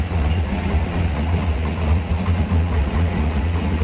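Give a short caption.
1970 Plymouth Duster's 440 big-block V8 running steadily at low speed while the car backs out.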